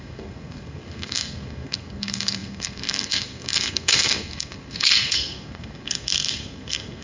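Small plastic jar of beads handled and opened, giving sharp plastic clicks and crackles, two of them loud about three and a half and four and a half seconds in. Near the end, small beads pour out of the jar in a short rattling rush lasting about a second.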